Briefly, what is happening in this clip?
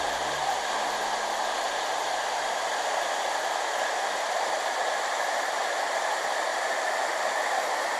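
Steady rush of falling water from a waterfall.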